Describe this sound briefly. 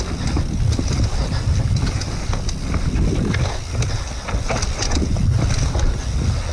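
Mountain bike riding down a rough dirt trail: a continuous low rumble of tyres and air rushing past, with frequent sharp clicks and clatters as the bike rattles over bumps.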